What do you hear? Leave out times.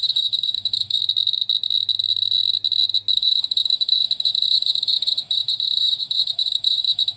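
Geiger counter speaker clicking so fast that the clicks run together into a dense, crackling buzz. This is a very high count rate, which puts the needle off scale on the low range, from orange Fiestaware with uranium in its glaze.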